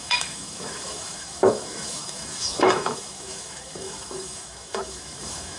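Spatula stirring seafood in a nonstick wok over a faint sizzle, with about five short knocks of the spatula against the pan, the loudest about three seconds in.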